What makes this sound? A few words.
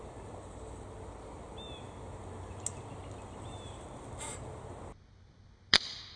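gunshot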